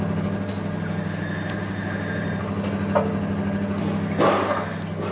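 Small electric ginger-juice press machine running with a steady motor hum, with a few short knocks and clatters, the loudest about four seconds in.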